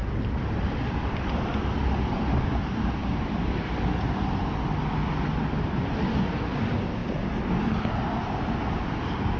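Steady rush of road traffic on a multi-lane highway passing beneath a pedestrian bridge.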